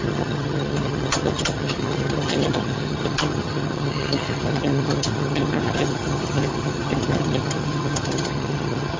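1996 Buick Roadmaster wagon's 5.7 L V8 idling steadily, heard from inside the cabin, with scattered light clicks and taps at irregular intervals.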